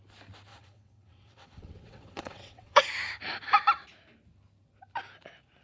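A sudden, loud vocal outburst from a person about three seconds in, lasting about a second, and a brief shorter one near the end, over a faint steady hum.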